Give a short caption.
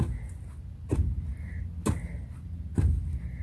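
Garden hoe chopping into the ground.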